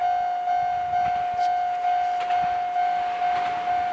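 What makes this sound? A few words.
crossing bell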